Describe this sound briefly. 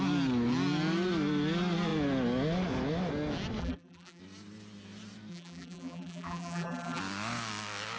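Dirt bike engine heard on board, its pitch rising and falling repeatedly as the rider revs and shifts around the track.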